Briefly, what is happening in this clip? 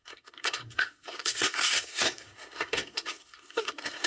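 A white wrapper being torn and peeled off a small plastic pot, with dense crinkling and tearing in quick bursts.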